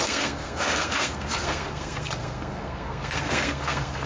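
Tarp cover of a metal-frame canopy shed rustling in short bursts as it is handled and pulled into place on the frame.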